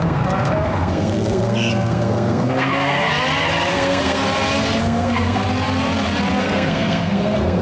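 Mazda 1300 drag car and the car beside it revving on the start line, then launching about three seconds in and accelerating away, engine pitch climbing and dropping back at each gear change.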